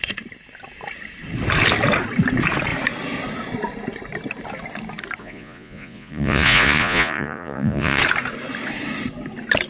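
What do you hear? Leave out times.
Scuba diver breathing through a regulator underwater.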